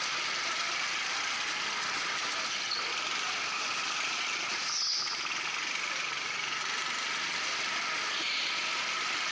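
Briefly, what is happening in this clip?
Onboard sound of an indoor rental go-kart driven at speed, its Honda GX200 single-cylinder four-stroke engines running steadily. A few brief high tyre squeals break through as it takes corners.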